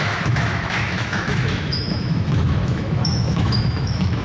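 Basketball dribbled and bouncing on a gym floor, thudding at uneven intervals, with several short, high sneaker squeaks on the court.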